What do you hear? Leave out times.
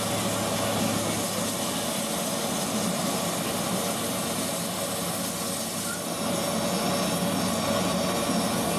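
Steam locomotives at a station.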